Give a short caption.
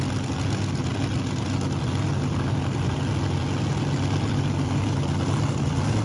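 Supercharged V8 engine of a front-engine dragster idling steadily.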